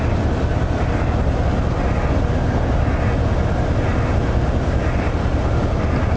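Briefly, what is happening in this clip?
Fishing trawler's engine running with a steady low drone, heard from inside the wheelhouse.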